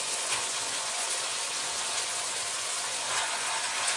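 Red-wine sauce and vegetables sizzling steadily in a pot of beef braise as browned beef roasts are set into it.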